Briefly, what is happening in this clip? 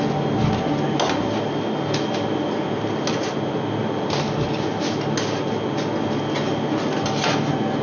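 Commercial kitchen background: a steady machine hum with scattered light clicks and knocks of utensils and dishes.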